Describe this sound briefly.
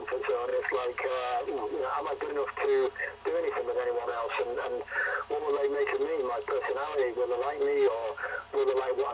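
A person talking almost without a break, over a thin, narrow-band line like a telephone call, with a few short pauses.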